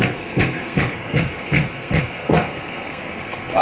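Playing cards being dealt onto a hard floor, each landing with a light slap, about seven in a steady rhythm of two or three a second that stops about two and a half seconds in.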